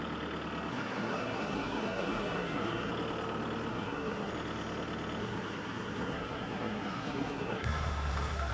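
Kubota compact tractor's diesel engine running steadily while it works a front loader; the engine gets louder and deeper about seven seconds in.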